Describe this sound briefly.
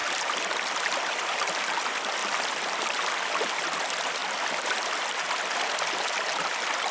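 Steady running water, like a small stream, as an even hiss with no breaks or pitched tones.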